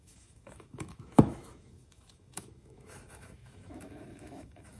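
A leatherette watch presentation box being handled and opened, with one sharp knock about one and a half seconds in, a lighter click about a second later, then soft rubbing and shuffling.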